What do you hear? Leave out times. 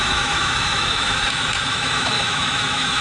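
Steady machine noise from espresso-bar coffee equipment: an even, loud hiss and whir with no clear pitch and no breaks.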